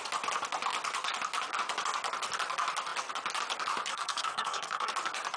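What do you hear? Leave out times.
A Colombian Paso Fino horse's shod hooves striking paving tiles in a rapid, even stream of sharp clicks as it is ridden at its gait.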